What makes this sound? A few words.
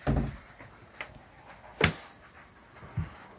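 knocks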